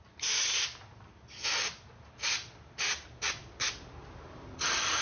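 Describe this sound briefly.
An aerosol can of cleaner sprays through a red extension straw into a disassembled Stihl 036 chainsaw carburetor. There are several short hissing bursts.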